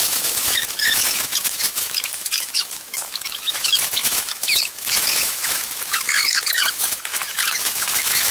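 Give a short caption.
Heavy canvas and plastic tarpaulin rustling and flapping in irregular bursts, with scattered knocks, as a large army tent is pulled over its frame and raised.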